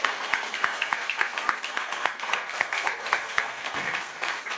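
Audience applauding: many hands clapping steadily without a break.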